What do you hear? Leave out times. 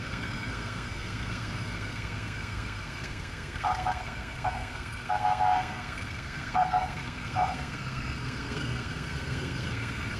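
Motorcycle engine running steadily under way, with wind and road noise.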